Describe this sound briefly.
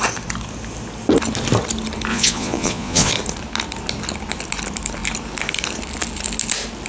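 Cooked lobster shell cracked and pulled apart by hand, with many sharp crackling snaps, along with close-up chewing.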